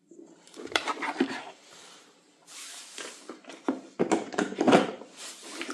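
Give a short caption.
Hard plastic knocks, clatters and scrapes as a cordless lawn mower's parts are handled and fitted.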